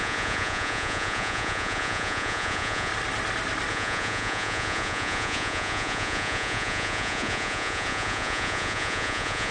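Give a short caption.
Sawmill machinery running steadily: an even, engine-like drone with a steady higher whine over it.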